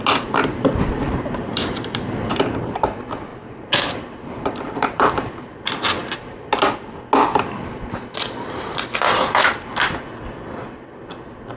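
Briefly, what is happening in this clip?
LEGO bricks being pressed together and handled: irregular plastic clicks and taps, a dozen or so spread unevenly, as pieces snap onto a wall section.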